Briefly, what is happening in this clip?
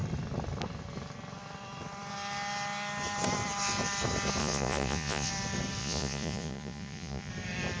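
Yamaha two-stroke go-kart engine running on track.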